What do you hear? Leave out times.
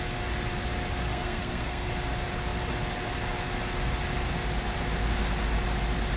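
Freeway traffic noise: a steady low rumble and rush of vehicles, with a steady hum underneath.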